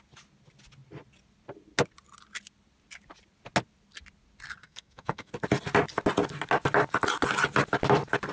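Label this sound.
spoon and bowl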